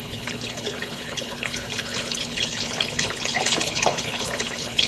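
Chicken stock pouring from a carton into a soup pot of cooked vegetables, a steady splashing of liquid.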